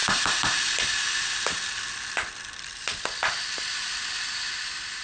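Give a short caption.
Crackling hiss.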